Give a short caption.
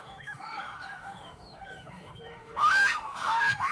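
Waterfowl honking.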